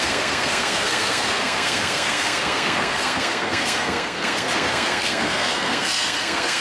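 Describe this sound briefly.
A room in the violent shaking of a magnitude-9 earthquake: a loud, continuous rumble and rattle of shelves, furniture and loose objects, with scattered sharper knocks.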